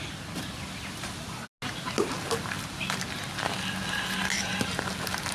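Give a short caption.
Soup bubbling at a boil in an aluminium pot, with sharp clicks and knocks of a metal ladle against the pot as it is stirred.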